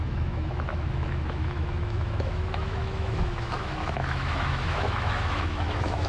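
2014 Ford Raptor's 6.2-litre V8 running at a low, steady crawl as the truck creeps down the bank. Rushing water from the front tyre entering the shallow creek builds over the second half.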